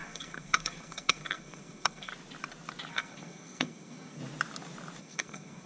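Irregular light clicks and taps of metal on metal as pistons in ring compressors are worked against the cylinder block while being lined up with the bores.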